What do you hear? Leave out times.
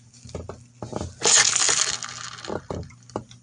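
Homemade water-filled balloon squeezed in the hands: the water sloshes and squishes against the rubber in short crackles.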